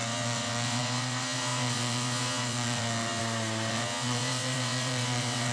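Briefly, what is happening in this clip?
The engine of a homebuilt Procut mobile sawmill runs hard as the saw cuts through a cedar log to mill a 6x6 post, holding a steady pitch with two brief dips.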